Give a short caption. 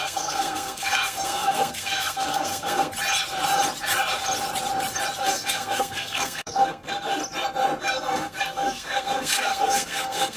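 Steel knife blade rubbed rapidly back and forth by hand on a sharpening stone.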